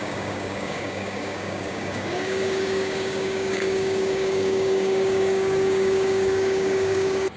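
Electric train running nearby: a steady hum and rush with a steady whine that comes in about two and a half seconds in, and a short click near four seconds in. The sound cuts off abruptly just before the end.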